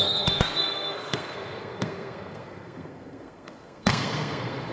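A referee's whistle trailing off in the first half second, then a volleyball thumping on the gym floor four times at uneven intervals over the next two seconds. A louder hit about four seconds in echoes through the hall.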